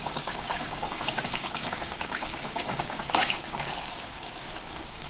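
Sweet appam deep-frying in hot oil in an aluminium kadai: a steady bubbling sizzle with fine crackles, and a few faint clicks as a slotted steel spoon turns the fritter over.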